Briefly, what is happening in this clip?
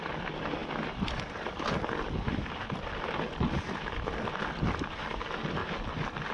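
Hardtail mountain bike riding over rocky trail and loose gravel: a steady rattle of rapid clicks and knocks from the bike's frame and parts, with tyres crunching over the stones.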